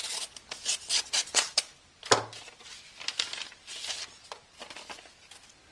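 Paper envelope being torn open and its contents handled: a run of short paper rustles and rips, with one sharper, louder snap a little over two seconds in.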